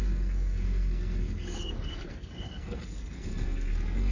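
Low road and engine rumble of a car in motion, heard from inside the cabin. It eases off for a second or so in the middle and then builds again.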